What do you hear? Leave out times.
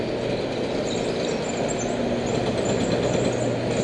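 Indoor rental go-kart's motor running steadily as the kart rolls slowly over the concrete floor.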